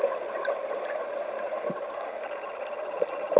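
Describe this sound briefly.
Scuba diver's regulator breathing heard underwater: exhaled bubbles rise in three long bubbling swells, with quieter stretches between them.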